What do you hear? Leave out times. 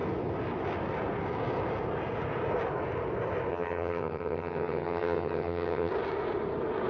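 Delta-wing jet fighter's engines heard as it flies a display overhead.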